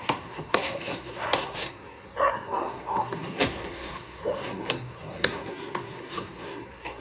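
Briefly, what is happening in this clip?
Cardboard laptop box and its molded pulp packing inserts being handled: scraping, rustling and knocks of cardboard and paper.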